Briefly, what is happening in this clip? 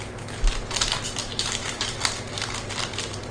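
Plastic crinkling and rustling in irregular bursts as trading cards are handled, slid into plastic sleeves and holders, and stacked.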